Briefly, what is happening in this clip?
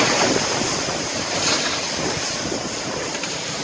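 Water rushing past a sailing catamaran's hulls as it sails fast, with wind noise on the microphone.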